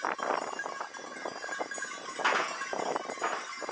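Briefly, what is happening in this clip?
A herd of goats walking on cobblestones: many hooves clattering, with the bells on their collars ringing.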